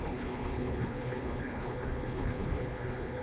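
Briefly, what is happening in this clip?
Hydraulic system of a tilt tray truck whining steadily as its rear stabiliser legs retract.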